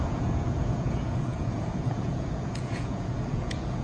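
Steady low rumble of traffic from a nearby interstate highway, with a few faint ticks near the end.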